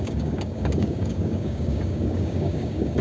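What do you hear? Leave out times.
Car driving slowly over a rough dirt track, heard from inside the cabin: a steady low engine and tyre rumble with scattered light clicks and knocks from the uneven, stony surface.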